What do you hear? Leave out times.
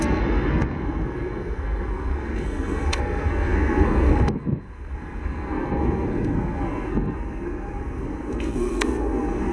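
Boeing 757-200 jet engines running as the airliner lines up and begins its takeoff roll.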